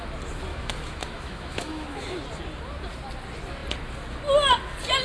Athen, Victoria - kungfu kids fighting, square ambience
evening at Victoria square, four kids playing martial arts fights and beat each other quite hard. waves of traffic, a tiny cyclist demonstration passing by.
(Sony PCM D50, OKM2)